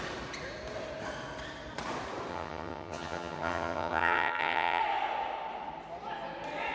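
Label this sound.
badminton shuttlecock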